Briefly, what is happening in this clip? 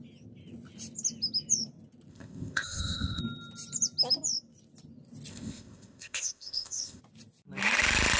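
Corded electric hammer drill boring anchor-bolt holes through floor tiles into the concrete beneath.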